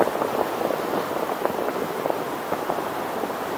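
Steady rushing wind and road noise, peppered with small crackles, picked up by a 360 camera's microphones while riding.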